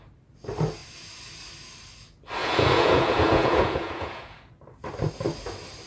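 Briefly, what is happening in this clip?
A person blowing up a pink latex balloon by mouth.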